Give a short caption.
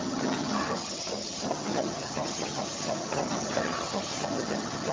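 Baldwin steam locomotive (Hawaii Railway No. 5) running along the track, with a steady hiss of steam and rhythmic exhaust chuffs.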